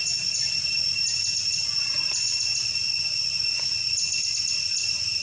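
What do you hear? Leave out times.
Woodland insects: a steady high-pitched drone.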